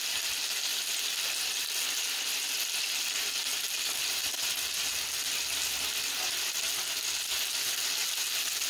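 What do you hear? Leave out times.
Chicken wings sizzling steadily in hot oil in a nonstick frying pan, with a few short clicks of the silicone tongs against the pan as the pieces are turned.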